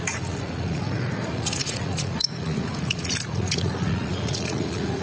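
Roasted mung dal being washed by hand in a steel bowl of water: wet lentils squishing and crackling between the fingers, with handfuls dropped into a pan of hot water. Scattered clicks throughout, the sharpest a little under two and a half seconds in.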